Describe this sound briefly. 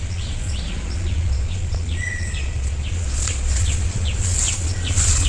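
Small birds chirping and calling in quick series of short notes.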